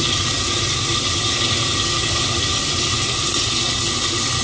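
Steady sizzling hiss of marinated chicken frying in olive oil in a covered kadhai, with a single light click about three seconds in.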